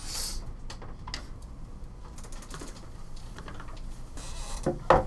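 Handling noise as boat dash panels and a cut-out dash template are picked up and moved about: scattered light clicks and taps and a short rustling slide, with one sharp knock near the end.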